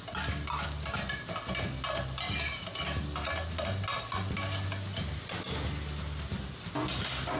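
Metal spoon scraping canned tuna out of a tin can into a frying pan in a run of irregular scrapes and clicks, while the sautéed vegetables sizzle, over a low steady hum.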